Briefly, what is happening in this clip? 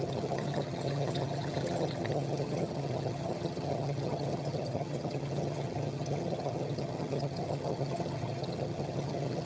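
Steady splashing of running water circulating in a goldfish aquarium, with a constant low hum underneath.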